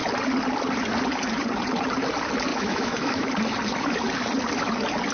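Shallow stream running steadily over rocks.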